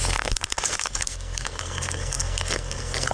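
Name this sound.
plant handling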